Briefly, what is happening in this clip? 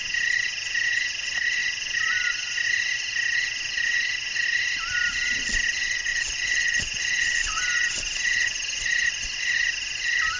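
Night chorus of frogs and insects.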